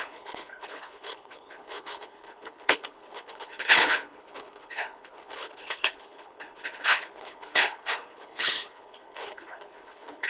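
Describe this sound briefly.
Irregular, sharp metallic clanks and clinks of tools and metal parts being handled while an air-conditioning outdoor unit is taken apart for scrap.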